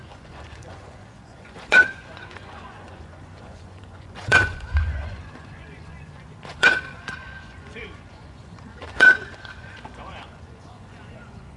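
Youth baseball player's metal bat hitting pitched balls four times, about every two and a half seconds. Each contact is a sharp crack with a brief metallic ring.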